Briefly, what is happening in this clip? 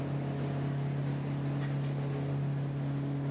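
Ferry boat's engine running steadily at cruising speed, heard from on board as a constant low drone with a wash of water noise.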